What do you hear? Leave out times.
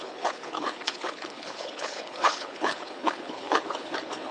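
Crisp lettuce and herb leaves being torn apart by hand: a quick, uneven run of small crackles and snaps.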